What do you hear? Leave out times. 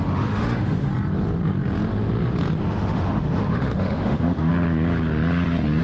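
Racing ATV engines running hard on a cross-country dirt track, rising and falling in pitch as the riders work the throttle.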